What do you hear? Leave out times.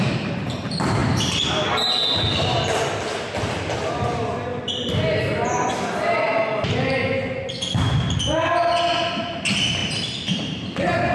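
Indoor volleyball rally: the ball is struck sharply several times in passes and an attack, with players shouting short calls and cheers that echo in a large gym.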